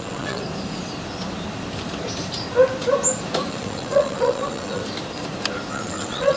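Short animal calls, two or three at a time, over a steady outdoor background, with a few sharp clicks.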